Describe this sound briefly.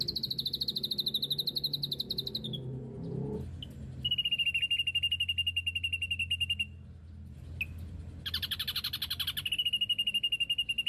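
Ashy drongo singing.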